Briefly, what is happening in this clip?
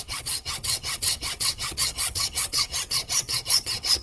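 Hand hacksaw cutting through metal bar stock in rapid, steady rasping strokes: the rough cutting-out of a part's profile. It comes in two long spells.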